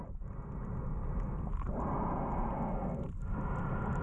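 Underwater camera picking up a loud, dense rumble of water moving around it, dipping briefly about every second and a half.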